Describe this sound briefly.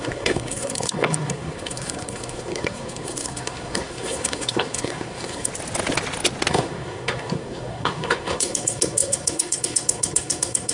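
Three relays in a relay-based LED chaser circuit clicking in a fast, even rhythm as they switch one after another.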